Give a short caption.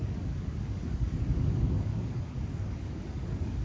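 Rain falling during a thunderstorm, under a deep, uneven rumble.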